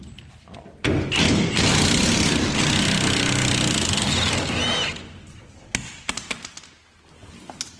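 Cordless impact wrench hammering on a bolt of a grain-trailer hopper door: a brief burst, then a steady run of about four seconds that stops suddenly, followed by a few light metal clinks of hand tools.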